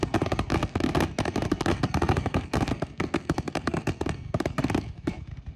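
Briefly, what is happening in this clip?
Fireworks show in a dense barrage: aerial shells bursting and crackling in rapid, near-continuous succession, with only a few brief lulls.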